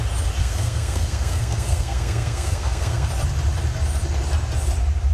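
Mirage volcano show erupting: a loud, deep, steady rumble with a rushing roar as gas-fired fireballs and flame jets burst from the volcano.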